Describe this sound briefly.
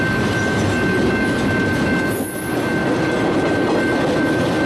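Freight train of flatcars loaded with rail rolling past close by: a loud, steady rumble and clatter of wheels on the track, with a steady high squeal running through it. It starts quieter.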